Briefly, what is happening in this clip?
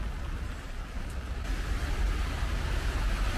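Steady rain falling on paving and stone, with a low rumble underneath; the sound changes abruptly a few times.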